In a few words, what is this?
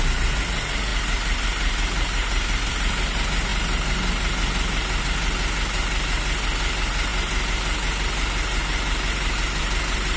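truck engine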